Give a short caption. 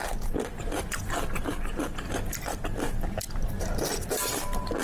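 Close-miked chewing and crunching of food, a dense stream of quick wet mouth clicks.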